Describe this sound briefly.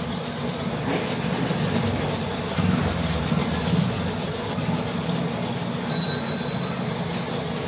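Hand scrubbing the solder side of a television circuit board to clean it.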